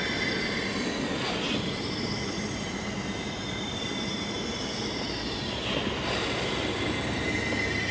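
Large home-built model beam engine, fitted with new valves, running slowly: a steady hiss with high whining tones over a low hum, with a brief sweep in pitch about one and a half seconds in and again some four seconds later.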